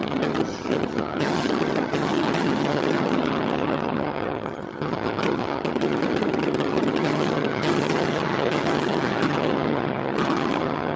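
Fireworks display: rapid, overlapping bangs of aerial shells bursting, with crackling stars, many reports a second, easing briefly about five seconds in and thinning near the end.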